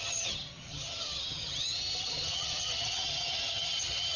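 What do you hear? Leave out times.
Electric drive motors and hydraulic pump of a radio-controlled scale model Liebherr LR 632 track loader whining in a long string of short bursts, the pitch sliding up and down as it drives and works the bucket.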